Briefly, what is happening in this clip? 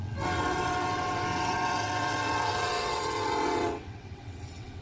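Diesel freight train locomotive horn blowing for the crossing: a few shorter, fainter blasts.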